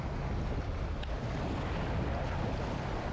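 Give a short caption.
Wind buffeting the microphone over the steady wash of small waves breaking against the jetty's rocks.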